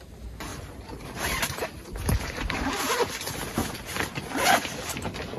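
Zipper on a Coleman sleeping bag's carry bag being pulled open, with the bag's fabric rustling as it is handled.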